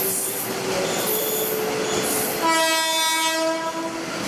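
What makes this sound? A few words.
train horn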